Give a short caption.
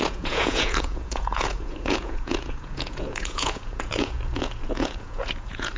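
Close-miked biting and chewing of a chocolate-coated Magnum ice cream bar: the hard chocolate shell cracks and crunches in many sharp snaps, with softer chewing between.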